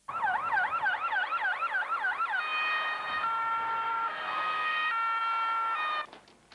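Police car siren: a fast rising-and-falling yelp for about two seconds, then a two-tone alternating pattern, switching pitch about every second, that cuts off suddenly near the end.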